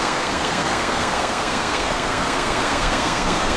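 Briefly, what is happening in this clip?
Sea surf washing against a rocky shore, a steady rushing noise.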